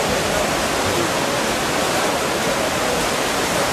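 Steady wash of noise from an indoor swimming pool during a freestyle race: swimmers splashing, with faint voices from the pool hall mixed in.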